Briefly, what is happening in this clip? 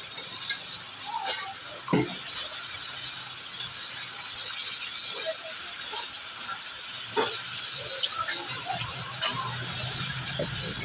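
Steady hiss of background noise.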